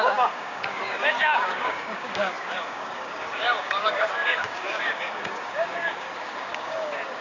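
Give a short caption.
Footballers shouting and calling to each other across the pitch, with a few sharp knocks of a football being kicked.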